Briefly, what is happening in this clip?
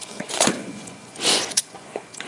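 Unpacking noises: a handful of sharp clicks and knocks with short rustles of packaging as accessories are lifted out of a box and handled.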